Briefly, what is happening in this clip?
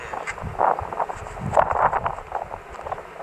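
A man talking, with wind buffeting the microphone.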